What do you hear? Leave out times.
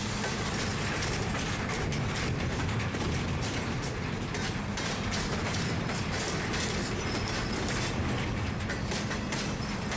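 Double-stack intermodal freight train's well cars rolling past, a steady loud rumble with wheels clicking over the rail joints.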